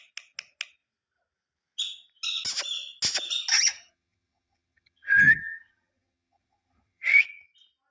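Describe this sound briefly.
Indian ringneck parrot calling.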